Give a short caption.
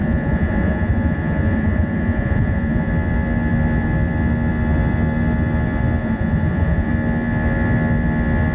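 Airbus A320 turbofan engines at climb power, heard inside the cabin over the wing: a loud, steady rumble with constant whining tones running through it.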